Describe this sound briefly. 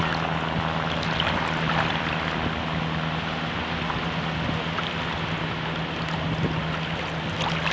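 An engine passing by.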